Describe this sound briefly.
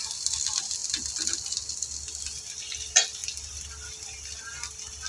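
Chopped onion, capsicum, green chilli and carrot sizzling steadily in hot oil in a frying pan.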